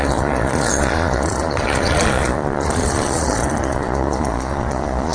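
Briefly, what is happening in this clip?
Fishing reel clicking and ratcheting in runs of rapid ticks as line is wound and pulled against the drag while a hooked brown trout is played, over a steady low rumble.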